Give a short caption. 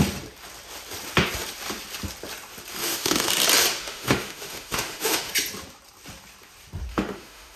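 Packaging rustling and crinkling as parts are handled and unpacked, with scattered knocks.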